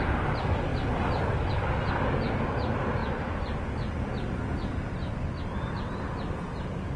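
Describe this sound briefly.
Departing jet airliner's engine noise fading away as it climbs out after take-off.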